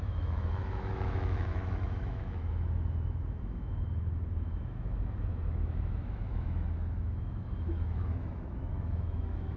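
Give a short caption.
FlyWing FW450 V2 electric RC helicopter flying 3D manoeuvres.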